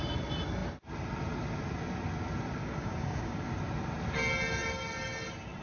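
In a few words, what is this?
vehicle horn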